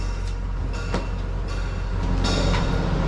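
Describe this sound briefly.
Steady low hum in a shop front room.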